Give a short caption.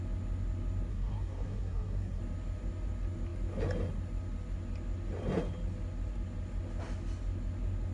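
A large truck's engine idling steadily, with five short knocks and clanks of metal and debris being handled spread through it.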